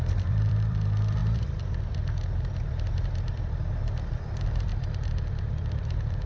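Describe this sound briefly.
Suzuki GSF1200 Bandit's inline-four engine running while the motorcycle filters through slow city traffic, under rumbling wind and road noise on the bike-mounted microphone with frequent crackling clicks.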